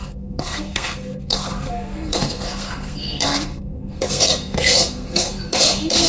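A utensil scraping thick chili sauce (sambal) out of a cooking pan into a bowl: a run of short scrapes and knocks against the pan, loudest in the second half.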